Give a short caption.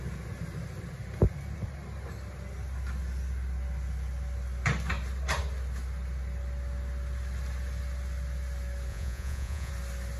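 Hitachi ZaXis 110 excavator's diesel engine running steadily with a faint whine over a low rumble, while the machine works.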